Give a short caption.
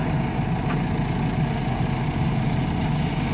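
JCB backhoe loaders' diesel engines running steadily.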